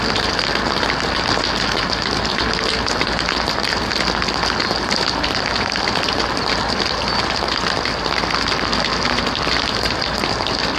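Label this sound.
rain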